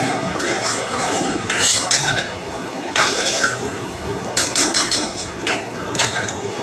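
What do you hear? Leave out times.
Sticky rice flour cakes deep-frying in hot oil with a steady sizzle, while metal tongs and a spatula clink and scrape against the pan and a steel bowl many times.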